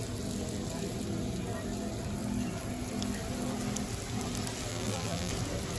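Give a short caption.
Meat sizzling on a tabletop Korean barbecue grill, a steady hiss under a murmur of indistinct voices.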